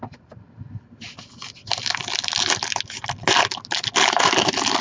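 Silver foil wrapper of a trading card pack being torn open and crinkled by hand. It starts about a second in and keeps crackling, with the loudest rips near the end.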